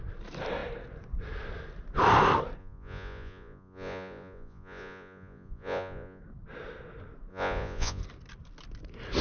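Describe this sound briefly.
A person breathing hard and heavily close to the microphone.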